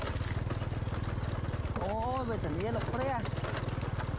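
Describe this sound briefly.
Small Honda step-through motorbike engine running steadily while ridden, with wind and rough-ground rattle on the microphone as it crosses rice-field stubble.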